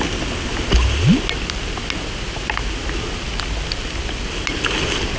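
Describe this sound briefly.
Raindrops striking the camera: a dozen or so sharp, irregular ticks over a faint steady hiss.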